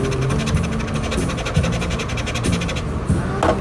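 Alcohol-wet cotton swab scrubbing the face of an Elektron Model:Samples between its pads: a fast, even scratching for about three seconds, then a single sharp click.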